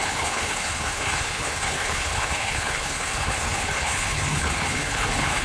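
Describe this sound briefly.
Handheld hair dryer running steadily, a rushing hiss of blown air as hair is blow-dried.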